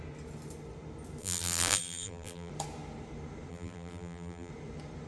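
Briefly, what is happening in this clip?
Kukje AF350 tractor engine running steadily at idle.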